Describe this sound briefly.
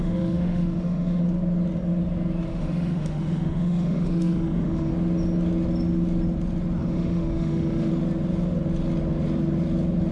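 Steady hum of motor vehicle traffic, with a rough low rumble underneath and a few short high chirps.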